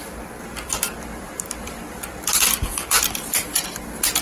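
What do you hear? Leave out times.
Snap-fit clips of a portable monitor's housing clicking into place as the frame is pressed back together, about a dozen sharp clicks at irregular intervals, some in quick pairs.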